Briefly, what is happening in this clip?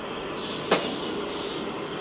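Steady mechanical drone of machinery.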